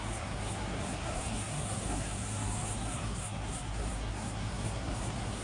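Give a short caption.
Small waves washing over rocky shore, a steady rush, with insects chirping high and fast in pulses that come and go.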